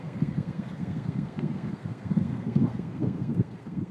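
Wind buffeting a handheld microphone in irregular gusts, over a low rumble of slow, queued car traffic.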